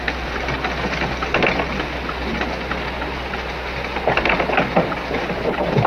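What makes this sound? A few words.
ferry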